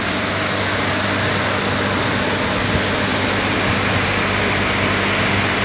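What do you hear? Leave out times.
Industrial boiler plant running: a loud, steady rushing noise from the boiler's burner and blower, with a steady low hum underneath.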